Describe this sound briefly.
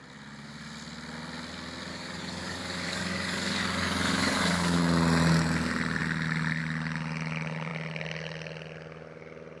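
Glasair Sportsman 2+2 light aircraft at full takeoff power.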